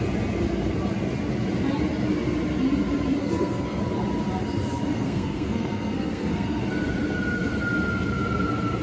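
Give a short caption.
Bombardier R179 subway train under way, its MITRAC AC traction motors whining over a steady rumble of wheels on rail.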